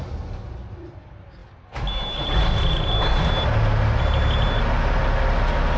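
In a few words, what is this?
truck engine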